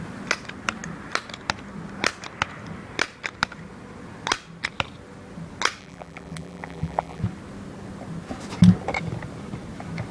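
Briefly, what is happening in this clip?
Crosman 1377 air pistol being handled.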